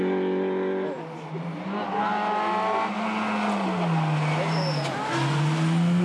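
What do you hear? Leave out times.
Rally cars' engines revving hard as they accelerate out of tight mountain corners, several cars in turn. The pitch climbs with each pull and drops at every gear change.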